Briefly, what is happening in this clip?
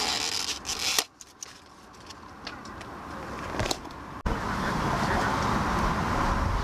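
Steady outdoor background noise with a low rumble and hiss.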